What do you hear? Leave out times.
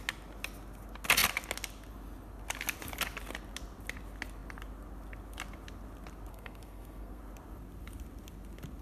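Clear plastic packaging of a marker set crinkling and rustling as it is handled, in several bursts with quieter gaps between.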